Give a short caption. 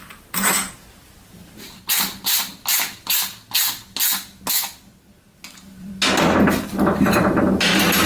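Hand screwdriver with a socket bit tightening the bolts of an aluminium wheel-hub plate.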